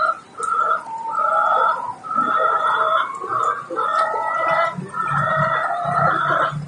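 Chickens calling over and over, with clucking and crowing in short repeated calls on a steady pitch. A low hum joins about four and a half seconds in.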